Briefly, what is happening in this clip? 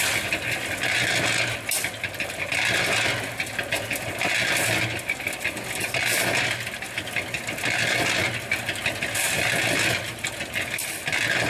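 Small cement mixer turning a load of gravel, the stones rattling and clattering around inside the steel drum in a repeating swell, with a few sharper clinks along the way.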